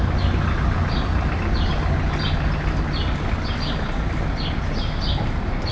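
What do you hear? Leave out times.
Street traffic.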